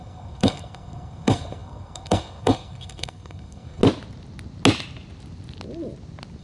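Axe chopping into a log on the ground: six sharp blows, most about a second apart, two of them close together about two and a half seconds in.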